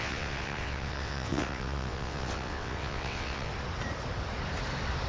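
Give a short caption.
Steady rumbling noise, like road or wind noise.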